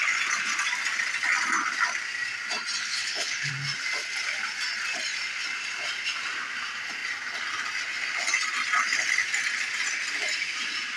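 Battery-powered toy train, a Toby the tram engine model pulling a coach, whirring steadily along plastic track, with scattered small clicks and rattles as it runs.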